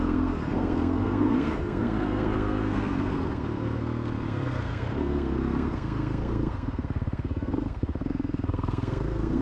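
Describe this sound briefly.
Dirt bike engine running with the throttle rising and falling, its pitch climbing and dropping again and again as the bike is ridden along a rough dirt trail. Scattered knocks and rattles come from the bike over bumps.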